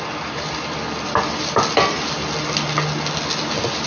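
Minced garlic sizzling in hot oil in a stainless steel pot, with a wooden spatula stirring it and knocking against the pot several times from about one and a half seconds in.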